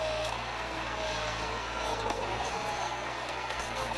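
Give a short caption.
Diesel engine of heavy earthmoving machinery working steadily.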